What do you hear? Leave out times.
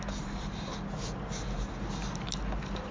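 Cat chewing dry kibble: scattered small crunches and clicks.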